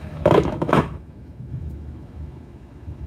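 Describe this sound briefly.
A glass lid with a steel knob clattering onto a stainless steel frying pan.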